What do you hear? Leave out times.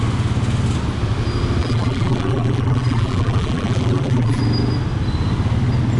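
Motorcycle engine running steadily at idle while stopped in slow traffic.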